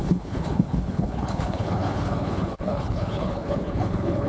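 A Honda Trail 125's single-cylinder four-stroke engine running steadily while the motorcycle is ridden along a dirt trail. A thin whine that drifts slowly lower sits over the engine note.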